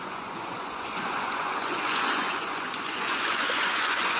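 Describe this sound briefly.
Small, gentle sea waves breaking and washing up a sandy beach.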